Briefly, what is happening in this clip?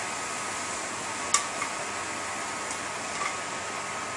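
Metal tongs clicking against the frying pan and the slow cooker pot as chicken pieces are lifted across.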